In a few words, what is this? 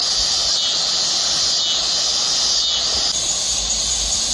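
insect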